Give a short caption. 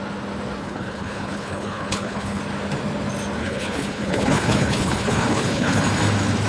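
Heritage double-deck electric trams running on street track: rumble and clatter of wheels on rail.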